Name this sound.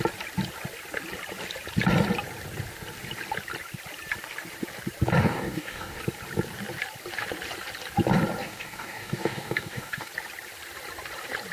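water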